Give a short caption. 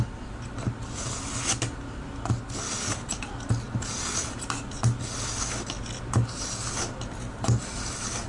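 Knife blade drawn over and over through a Gerber diamond and ceramic pocket knife sharpener.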